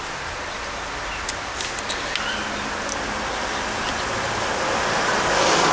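Wind rushing over the microphone, swelling about four and a half to five and a half seconds in, with a few small sharp clicks as .22 rimfire cartridges are pressed one at a time into a Glock 44 magazine.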